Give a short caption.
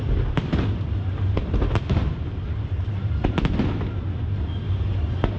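Aerial firework shells bursting in a continuous barrage.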